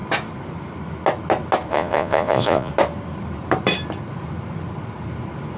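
Sharp metal clinks and knocks, about nine in quick succession, as a motorcycle muffler's inlet pipe is worked into the muffler body until it seats. A last knock follows, with a brief metallic ring.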